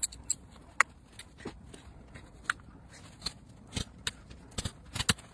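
Scattered small clicks and taps, about a dozen over a few seconds, from rhinestones and a cotton swab being handled against the jewelled jawbone and its cardboard work surface.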